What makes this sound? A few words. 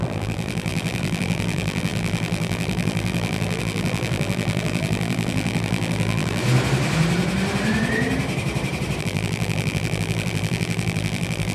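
diesel locomotive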